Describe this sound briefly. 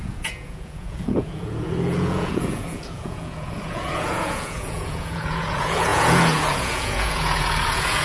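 Next Gen Ford Ranger's V6 turbo-diesel engine driving the ute out of a bog in soft sand on recovery boards, in four-low with the rear diff locked.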